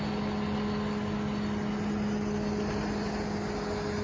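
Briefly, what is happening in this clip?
TYMCO regenerative-air street sweeper running as it sweeps, a steady engine and blower hum with steady whining tones over the rush of air and brooms.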